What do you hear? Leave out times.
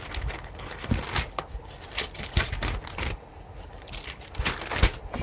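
Thin Bible pages being leafed through: a run of soft, irregular paper rustles and crinkles.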